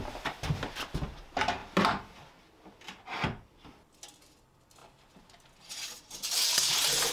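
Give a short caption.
Wood being handled and worked by hand: scattered knocks and rubbing.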